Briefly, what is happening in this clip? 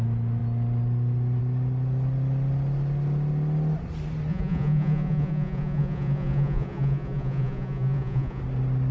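Turbocharged Mitsubishi 4G63 inline-four of a first-generation Eagle Talon, heard from inside the cabin while driving.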